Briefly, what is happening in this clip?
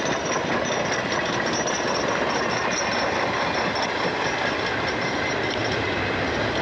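Conrail double-stack container freight train rolling past: a steady rumble of steel wheels on rail, with the rhythmic clickety-clack of wheels over rail joints coming and going.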